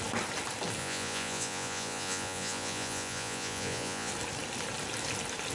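Meatballs in tomato sauce sizzling gently in a frying pan, a steady sizzle with faint crackles, and one light click shortly after the start.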